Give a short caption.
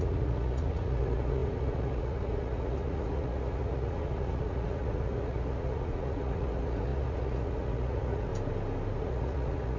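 Engine of a 1981 GDR-built motor passenger ferry running steadily, heard from inside the cabin as a steady low hum.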